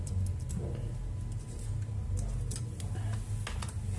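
Light, irregular clicks and taps of a wire and fingers on a welding machine's circuit board, over a low steady hum.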